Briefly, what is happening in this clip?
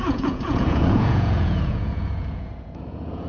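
2020 Harley-Davidson Street Bob's Milwaukee-Eight 107 V-twin through a Miller aftermarket exhaust, revving up as the bike moves off and accelerates.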